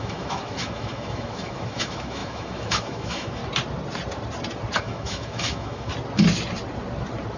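Scattered light clicks and rustles of hands handling things on a work table, with one loud knock about six and a half seconds in.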